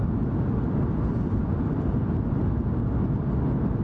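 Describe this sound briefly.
Cabin noise inside an N700 series Shinkansen running at speed: a steady low rumble of wheels, track and rushing air at an even level.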